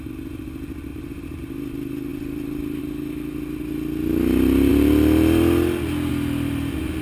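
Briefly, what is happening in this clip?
Ducati Monster 795's air-cooled L-twin engine running under way, its note shifting with the throttle.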